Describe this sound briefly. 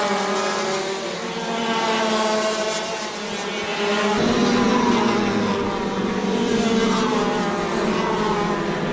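Several go-kart engines running together on the track, their pitch repeatedly rising and falling as the karts accelerate and slow.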